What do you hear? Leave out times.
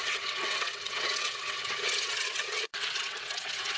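A metal spoon stirring ice cubes through carrot juice in a glass jar: a continuous clatter of ice clinking against the glass and the spoon, with two brief dropouts.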